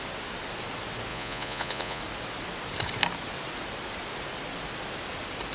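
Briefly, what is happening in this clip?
Male Eurasian blackbird bathing in a shallow pond, flicking and splashing water with its wings in short faint bursts.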